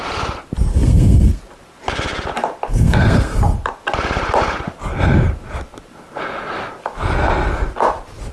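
Heavy breathing close to the microphone, a few irregular breaths, while a hand nut driver tightens screws into the plastic shop vacuum housing. The driver and plastic give small clicks and rubbing between the breaths.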